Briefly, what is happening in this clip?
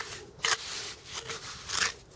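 Crackling, crunching rustle of wet rockweed and beach gravel being dug through by hand, a run of irregular short crackles.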